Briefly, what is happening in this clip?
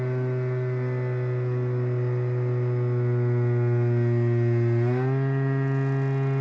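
Steady whine of an FPV wing's electric motor and propeller heard in flight.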